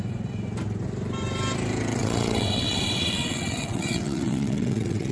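Motor vehicle engine running close by, a steady low rumble, with a higher whining tone from a vehicle that rises in about one and a half seconds in and fades out about four seconds in.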